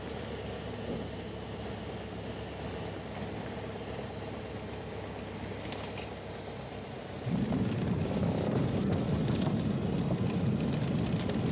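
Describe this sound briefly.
Small single-engine propeller plane's engine running steadily, heard from inside the cockpit.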